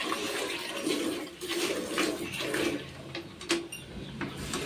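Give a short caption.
Hand-milking a cow: streams of milk squirting from the teats into a steel bucket half full of milk, in a steady rhythm of short squirts.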